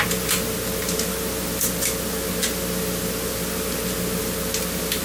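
Scattered light clicks and ticks of small objects being handled, irregularly spaced, over a steady low hum.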